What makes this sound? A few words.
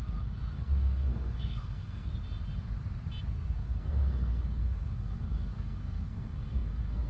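traffic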